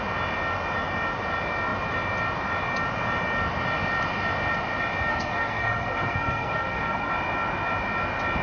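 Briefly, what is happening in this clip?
Union Pacific diesel freight locomotives (SD70M, AC44CW, GP40-2) idling while stopped in a siding.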